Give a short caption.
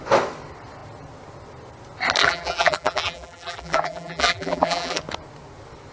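Handling noise from a hand-held camera being moved about.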